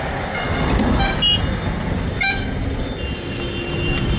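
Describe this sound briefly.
Road traffic rumbling past.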